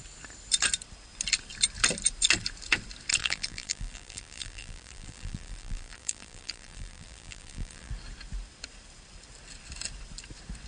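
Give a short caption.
Underwater sounds of a scuba diver inside a shipwreck: scattered sharp metallic clicks and clinks.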